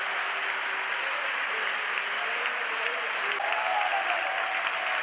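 A large crowd of spectators applauding steadily, growing a little louder about three and a half seconds in.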